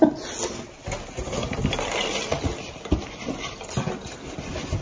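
Packing peanuts rustling and a cardboard box being handled, with scattered knocks and scrapes, the loudest knock right at the start.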